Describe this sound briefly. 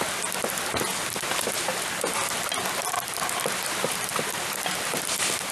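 Light rain pattering on fallen leaves and wood: a dense, irregular run of small ticks and drips over a soft hiss.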